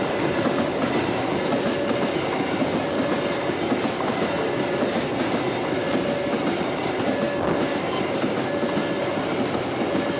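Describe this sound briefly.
Long container freight train hauled by a CC 206 diesel-electric locomotive passing at close range, the wagon wheels clattering over the rails in a steady rumble.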